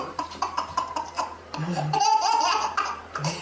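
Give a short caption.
A baby laughing hard in repeated bursts.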